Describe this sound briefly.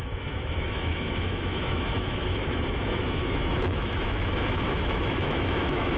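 Wind rushing over the camera microphone of a Yamaha motorcycle being ridden at speed, with the bike's running noise underneath.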